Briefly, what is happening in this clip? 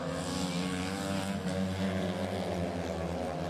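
Speedway motorcycles racing: a pack of four 500cc single-cylinder speedway bikes running flat out around the track, their engine pitch rising and falling again and again as they go down the straights and through the bends.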